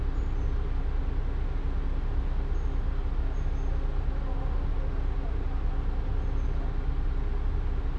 from/behind window, Mladinska, Maribor, Slovenia - from/behind window
hydraulic lift and workers - coordinating the action of lifting up big glass wall